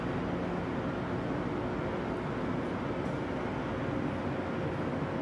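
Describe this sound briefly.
Steady drone of running machinery: an even hum with a few held tones, and a few light clicks.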